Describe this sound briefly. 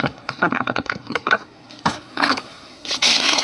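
A run of small clicks and knocks.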